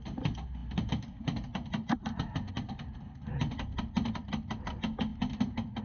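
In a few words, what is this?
airsoft rifle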